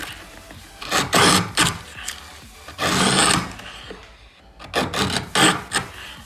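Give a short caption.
A hand tool scraping on wood in a series of short, irregular rasping strokes, coming in bunches with brief pauses between.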